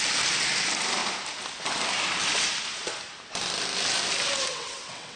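Airsoft electric rifles firing long full-auto bursts, three strings of a second or two each with brief gaps between.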